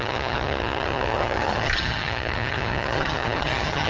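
Ice skate blades scraping and carving across the ice in a steady hiss, with a few sharp clicks of sticks or a puck. A low rumble builds from about two seconds in.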